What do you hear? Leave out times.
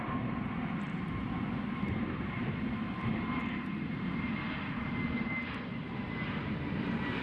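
Airbus A320neo jet airliner at take-off thrust as it lifts off and climbs away: its Pratt & Whitney geared-turbofan engines make a steady, loud jet rumble and hiss, with a faint whine that sags slightly in pitch as the aircraft recedes.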